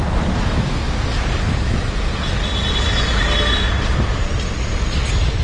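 Steady city street traffic noise with a heavy low rumble, heard while riding a bicycle along a bike lane beside the road. A faint high whine sounds briefly about two and a half seconds in.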